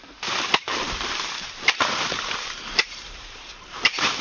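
Four sharp knocks about a second apart, with a rough crunching noise between them.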